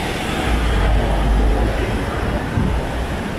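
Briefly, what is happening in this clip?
City street noise with a heavy vehicle passing.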